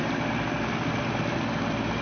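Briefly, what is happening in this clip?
Kubota tractor's diesel engine running under load as it tills a flooded rice paddy.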